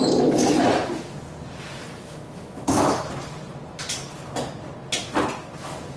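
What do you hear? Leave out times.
Handling noises from a plastic VEX IQ robot being carried and set down.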